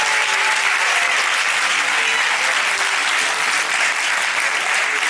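Large studio audience applauding steadily, a dense sustained clapping from many hands.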